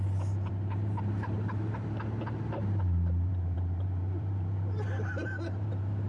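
Steady low drone of the 1963 Chevrolet Impala running down the road, with a brief dip and swell in the engine note about two and a half seconds in.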